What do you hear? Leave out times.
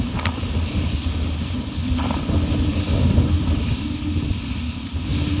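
Wind buffeting the microphone and water rushing and splashing past the hulls of a Hobie 16 catamaran sailing at speed, a steady uneven rumble and hiss.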